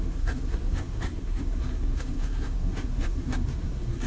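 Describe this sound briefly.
Writing on paper close to the microphone: many short, irregular scratchy strokes, with small pauses between them.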